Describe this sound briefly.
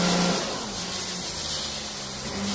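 A motor or engine running steadily with a low hum.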